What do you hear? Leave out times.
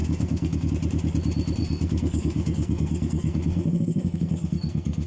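Motorcycle engine running steadily at low revs, with an even, rapid pulsing beat.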